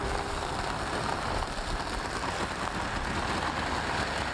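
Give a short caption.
Engine of a Scammell Scarab three-wheeled tractor unit running steadily at low speed as it hauls a loaded flatbed trailer.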